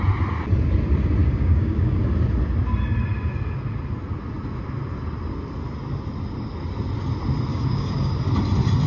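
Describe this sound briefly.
Low-floor trams running on street track: a low rumble of steel wheels on the rails with the whine of the traction motors.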